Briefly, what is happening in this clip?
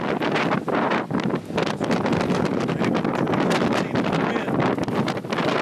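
Strong gusty wind, around 70 mph, buffeting the microphone: loud and continuous, with rapid surges and dips.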